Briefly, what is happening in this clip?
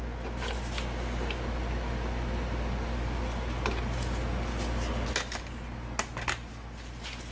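Scattered metallic clicks and clinks of drum brake springs and a brake spring tool being worked off the shoes, over a steady low hum.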